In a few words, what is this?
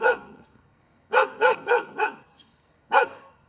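dog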